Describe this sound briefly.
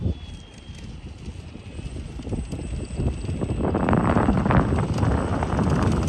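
Gusty wind buffeting the microphone.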